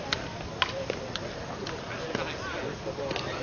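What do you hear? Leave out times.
Outdoor ambience of indistinct distant talk, with several sharp knocks and taps scattered at irregular intervals.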